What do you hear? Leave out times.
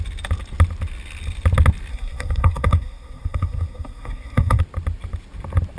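Irregular knocking, clinking and rubbing of caving gear on a tyrolean traverse line (rope, cable, carabiners and pulley) as the caver hauls himself along hand over hand. The camera on his helmet picks it up close.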